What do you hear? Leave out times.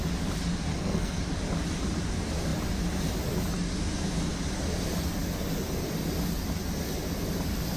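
Paint booth air-handling fans running with a steady low hum. Over it.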